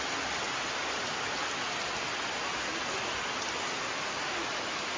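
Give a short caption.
Steady rain falling on tree leaves and wet ground, an even hiss of drops.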